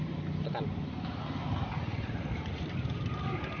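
Steady low hum of a running engine, with one word spoken under a second in.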